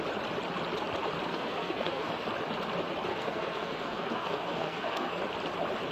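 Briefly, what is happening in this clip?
Shallow stream running steadily over rocks, a continuous babbling and trickling.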